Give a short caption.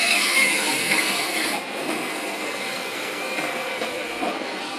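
WitColor Ultra 9200 large-format eco-solvent printer running.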